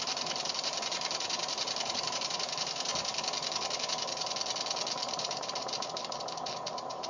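Single-cylinder Stuart Progress model steam engine running fast on live steam, still warming up from cold: a quick, even patter of exhaust beats over the steady hiss of the gas burner and boiler. Near the end the beats slow and stop, and the hiss carries on.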